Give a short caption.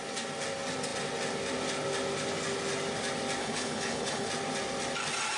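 Bandsaw running and cutting through a wooden centreplate case side, cutting it to length: a steady machine hum with the blade rasping through the timber.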